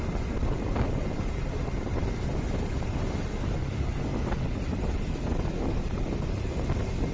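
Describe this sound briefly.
Wind buffeting a phone microphone on a moving motorbike, a loud, steady low rushing with road and traffic noise mixed in.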